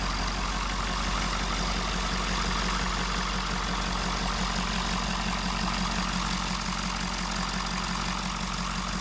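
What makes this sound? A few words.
diesel engine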